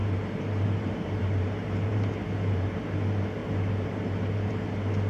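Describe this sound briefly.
Steady machine hum.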